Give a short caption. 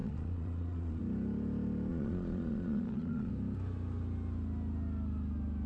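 CFMoto CForce 1000 ATV's V-twin engine through an Akrapovic exhaust, running under load while riding. The revs rise and fall with the throttle, with several short sharp drops in pitch that pick back up.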